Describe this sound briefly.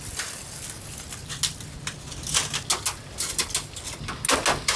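Aluminium foil and wire mesh crinkling as they are handled, with a few dull thuds.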